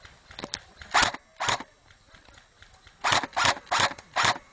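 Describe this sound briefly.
Airsoft guns firing single shots in quick runs.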